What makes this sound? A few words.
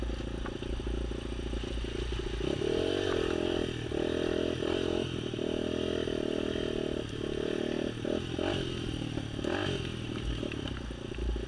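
motorcycle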